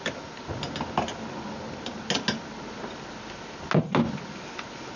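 Handling noises: light clicks and knocks of small parts and an oil can being picked up and set down on a workbench mat, with two louder knocks in quick succession about four seconds in.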